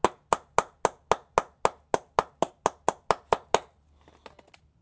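Hammer striking a battery cable lug that rests on a wooden block, about fifteen quick, even taps at roughly four a second, stopping about four seconds in. The blows fold one side of the loose-fitting lug under so it grips the wire.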